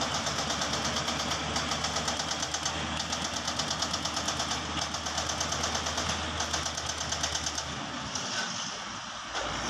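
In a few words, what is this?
diesel engine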